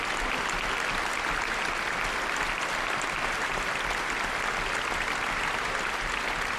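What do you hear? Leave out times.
Large concert-hall audience applauding: many hands clapping in a steady, dense ovation.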